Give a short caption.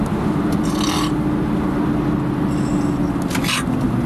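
Steady low hum of a car idling, heard inside the cabin, with a few brief faint hissy sounds over it.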